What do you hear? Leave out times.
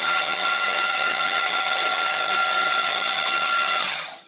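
Ford 6.0L Powerstroke V8 diesel being cranked over by its starter with no glow plugs, so it does not fire.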